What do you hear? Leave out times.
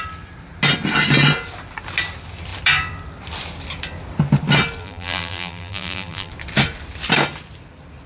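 Red steel parts of a hydraulic press clinking and knocking against each other and the frame as they are unpacked, with plastic wrapping crinkling. The knocks come irregularly, about a dozen of them.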